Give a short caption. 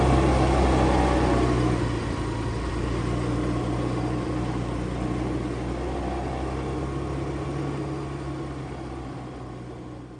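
Motor scooter engine running as the scooter pulls away.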